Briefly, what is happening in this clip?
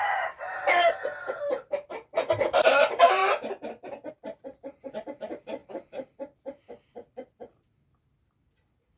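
Chickens clucking.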